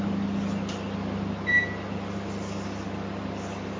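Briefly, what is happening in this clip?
Microwave oven: a few sharp knocks, a short beep as it starts.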